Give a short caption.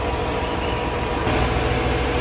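Diesel train's engine idling while it stands at the platform.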